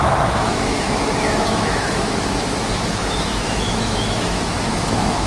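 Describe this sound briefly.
Outdoor ambience: a steady buzz.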